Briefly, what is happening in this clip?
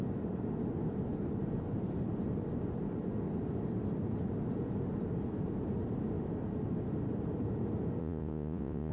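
Jet airliner cabin noise at cruise, heard inside the cabin by a window over the wing: a steady low rush of engine and airflow noise, with a faint steady hum above it.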